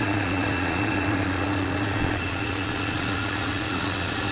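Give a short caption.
Canister vacuum cleaner running and drawing air through a homemade cyclone separator.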